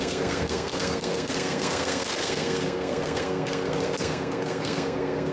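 Crinkling and crackling of a plastic snack packet being handled and opened, with one sharper crackle about two seconds in and the rustling easing off near the end.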